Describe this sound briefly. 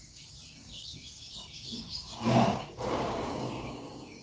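A horse snorting.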